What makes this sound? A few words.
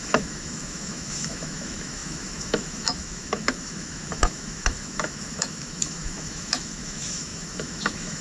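drain clearing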